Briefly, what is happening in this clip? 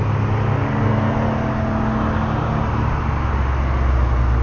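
Small racing car's engine idling steadily at low revs with the car stationary.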